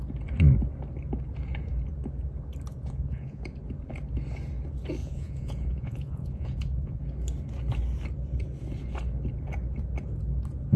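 Close-up chewing of a mouthful of firm baked cheesecake, with many small wet mouth clicks. A short hummed voice sound comes about a second in and again near the end.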